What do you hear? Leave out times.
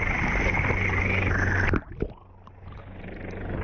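Rescue boat under way: a steady engine drone under loud wind and water noise.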